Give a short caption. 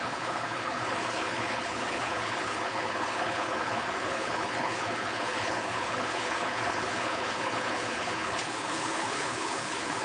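Gas burner running steadily under a frying pan of bacon, onion and mushrooms, with the food sizzling.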